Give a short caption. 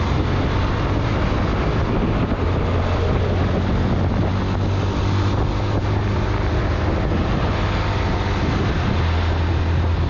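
Motorcycle engine running at riding speed, its note rising and falling with the throttle, under steady wind rush on the microphone.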